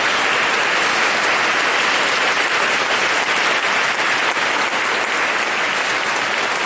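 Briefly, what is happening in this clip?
A large congregation clapping in sustained, steady applause.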